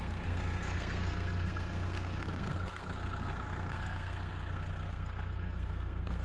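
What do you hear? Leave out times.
Kia Bongo 3 truck engine idling steadily.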